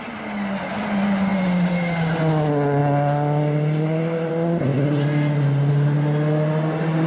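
Rally car engine swelling in, its pitch falling as it slows for a bend, then pulling away at steady revs with a brief gear-change break about four and a half seconds in. A loud hiss accompanies the engine and stops about two seconds in.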